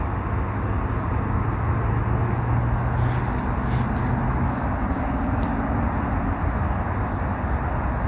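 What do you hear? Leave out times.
Steady low outdoor background rumble with a low hum that swells a little mid-way, and a few faint clicks.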